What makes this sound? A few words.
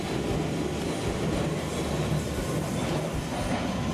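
subway train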